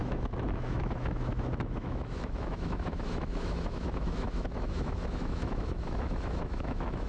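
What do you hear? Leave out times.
Wind rushing over a helmet-mounted action camera's microphone on a motorcycle at highway speed, over a steady engine hum that shifts slightly in pitch a couple of times.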